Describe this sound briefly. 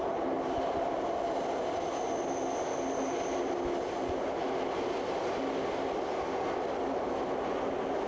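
Singapore MRT subway train running, heard from inside the car: a steady, even rush and rumble.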